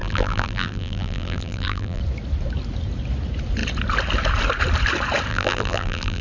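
Water splashing and trickling as hands grope and scoop through mud under shallow water, with a stretch of heavier splashing from about three and a half to five and a half seconds in.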